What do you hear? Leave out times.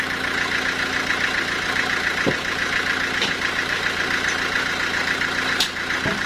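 Band sawmill running steadily, its engine and saw turning with an even hum. A few sharp knocks of the heavy log being shifted on the carriage.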